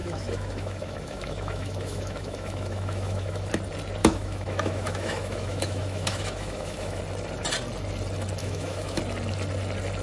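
Metal skimmer spoon stirring rice in its cooking liquid in an aluminium pot, with wet stirring sounds and a few sharp knocks of the spoon against the pot, the loudest about three and a half seconds in. A steady low hum runs underneath.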